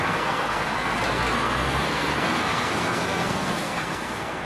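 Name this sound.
tow truck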